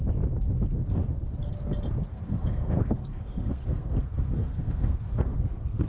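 Strong wind buffeting the camera microphone: a loud, continuous, uneven low rumble.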